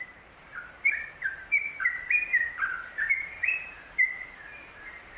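Caged bulbul singing a run of short, clear whistled notes that jump up and down in pitch, loudest through the middle of the phrase and tailing off near the end.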